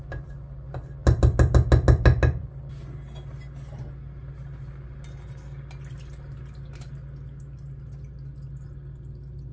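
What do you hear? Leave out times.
Kitchen handling sounds at a cooking pot.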